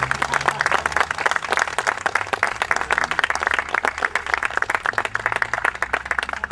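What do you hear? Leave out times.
Audience applauding steadily at the close of a reading.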